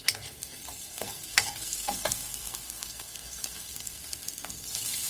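Chopped onions sizzling in a steel pan on a gas stove, with a few sharp clinks of a utensil in the first half. The sizzle grows louder near the end as ground meat is scraped into the hot pan.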